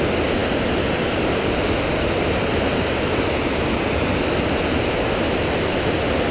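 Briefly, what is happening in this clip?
River water pouring over a low spillway dam: a steady, unbroken rushing of falling water.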